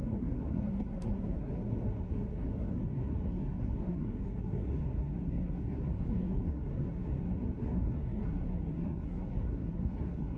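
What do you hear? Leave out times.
Steady cabin noise of a Boeing 737 MAX in flight on its way down to land: the CFM LEAP-1B turbofans and rushing air make a constant rumble with a steady low hum.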